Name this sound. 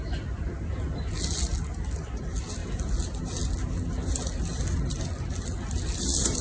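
plastic sheet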